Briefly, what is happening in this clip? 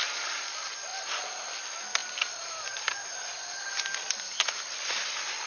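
Leafy vegetable plants being picked by hand: a scattered run of sharp snaps and rustles as stems break and leaves are handled, over a steady high insect drone with a few short bird chirps.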